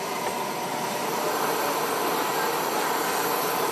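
Steady, loud rushing noise of running machinery, with a faint steady whine riding on it.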